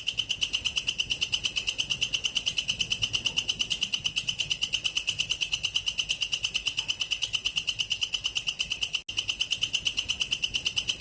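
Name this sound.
katydid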